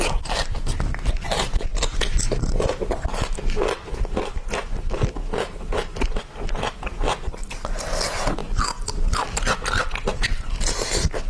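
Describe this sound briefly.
Close-miked biting and crunchy chewing of a bamboo shoot, with its fibrous layers pulled apart by hand between bites. Dense crisp crackles throughout.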